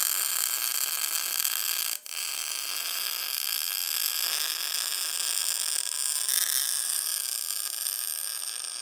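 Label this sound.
MIG welder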